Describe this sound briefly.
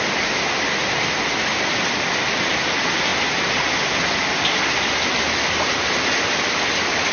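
Heavy rain pouring onto flooded ground: a steady, even hiss of drops splashing into standing water.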